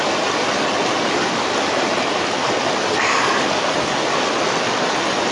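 Manu River floodwater rushing in a strong current over village land through a breached embankment: a steady, even rush of water, briefly louder a little past halfway.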